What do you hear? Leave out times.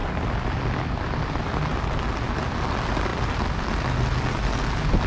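Heavy rain falling steadily in a dense hiss.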